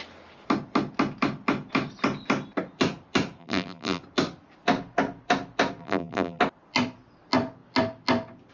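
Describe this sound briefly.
Plastic tarpaulin rustling and crinkling in loud swells as it is pulled and spread over a timber frame.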